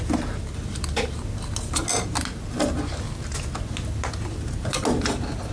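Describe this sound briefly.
Scattered light clicks and taps of a wire and screw against a plastic lamp holder and a metal electrical box as a wire hook is fitted under the holder's terminal screw.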